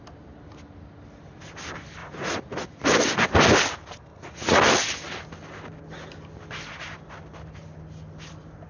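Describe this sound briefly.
Torque screwdriver working the screws of an EV charger's terminal block.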